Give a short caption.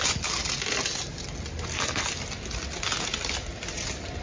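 Clear plastic stretch wrap crinkling and tearing as it is pulled off a cardboard box, with irregular sharp crackles.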